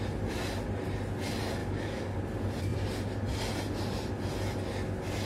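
A man breathing hard with short, forceful breaths about once a second while doing repeated push-ups, the breathing of heavy exertion. A steady low hum runs underneath.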